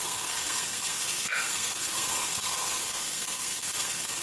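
A utensil stirring raw chicken pieces and sliced onion in a pan, with quiet scraping and one short, sharp tap about one and a half seconds in.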